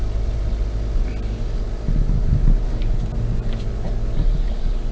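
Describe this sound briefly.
Boat's outboard motor running steadily at slow trolling speed, a constant low hum.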